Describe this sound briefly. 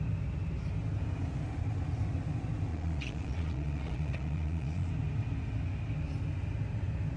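Steady low rumble inside a pickup truck cab: the truck's engine idling and its heater running to warm the calves.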